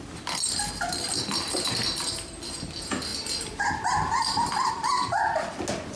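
Labradoodle puppies whimpering: a quick run of short, high cries about three and a half seconds in, lasting about two seconds, with some rustling before it.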